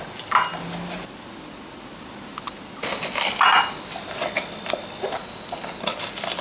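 A small kitchen knife cutting and prying the tops and seeds out of raw red peppers: scattered soft crunches and clicks, with pepper pieces dropped into a glass bowl, the loudest knock about three and a half seconds in.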